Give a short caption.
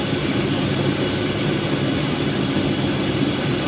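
Siemens Siwamat iQ front-loading washing machine running with its drum spinning: a steady motor hum with a faint high whine over the swish of foamy water, unchanging throughout.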